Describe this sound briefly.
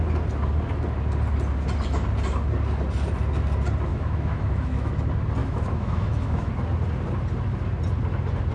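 Heavy construction machinery's diesel engine running steadily and loudly, with scattered knocks and rattles.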